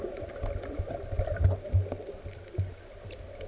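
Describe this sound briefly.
Underwater surge washing over a shallow coral reef, heard muffled through an underwater camera housing.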